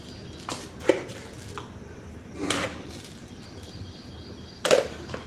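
Steel spoon tapping and clinking against a steel bowl as spoonfuls of sugar are tipped into semolina batter: a series of short, separate taps, the loudest cluster near the end.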